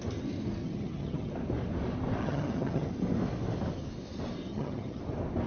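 Vintage electric tram running along street track, its wheels rumbling and clattering over the rails, with a sharp click about a third of half a second in. Heard in the open air from the tram's open top deck.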